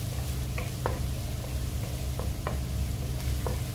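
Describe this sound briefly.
Chopped garlic and ginger sizzling in hot oil in a non-stick wok, stirred with a wooden spatula that clicks and scrapes against the pan many times.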